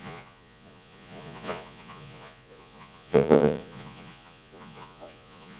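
Kitchen items being handled on a counter: a few light knocks and clatters of plastic and metal, the loudest a quick double knock about three and a half seconds in.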